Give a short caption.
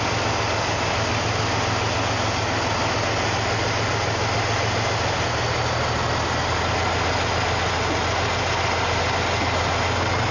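Heavy diesel engine of a Tatra 8x8 trial truck labouring at low revs as it crawls through a steep, tilted obstacle, its low note shifting in pitch a few times.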